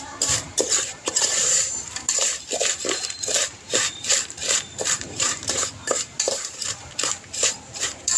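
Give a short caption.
Slotted metal spoon stirring raw popcorn kernels around a stainless steel pot, scraping and clinking against the metal in a quick, uneven series of strokes.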